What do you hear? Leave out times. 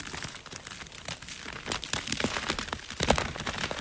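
Diet cola erupting from its bottle after Mentos are dropped in.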